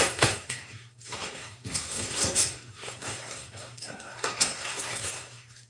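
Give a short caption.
Wooden bed-frame parts handled during assembly: irregular knocks, clicks and rattles.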